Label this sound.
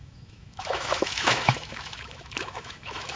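splashing water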